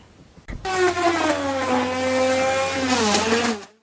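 A power tool's electric motor running at speed, starting abruptly about a second in, its pitch sagging slightly and then dropping as it winds down before cutting off suddenly.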